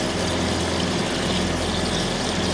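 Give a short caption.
Kenworth cab-over road-train prime mover's diesel engine idling steadily.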